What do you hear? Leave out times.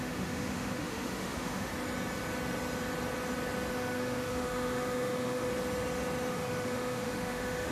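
Automatic horizontal baler for shredded paper running with its feed conveyor.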